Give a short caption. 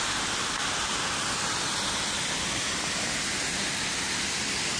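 Waterfall falling into a plunge pool: a steady hiss of falling water.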